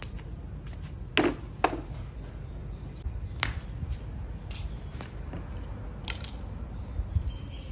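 A rusty plastic radio cassette player set down on concrete: two knocks about half a second apart, followed by a few lighter knocks and sandal steps, over a steady high insect drone.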